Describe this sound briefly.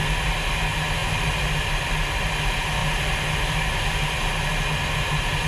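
Steady jet engine and airflow noise inside a fighter jet's cockpit in flight: a low rumble under a constant hiss with several steady high whines.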